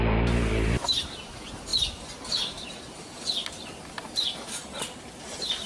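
A honeybee's buzz slowed to quarter speed, a deep engine-like drone, cuts off about half a second in. A bird then calls over and over, short falling high notes every half second to a second.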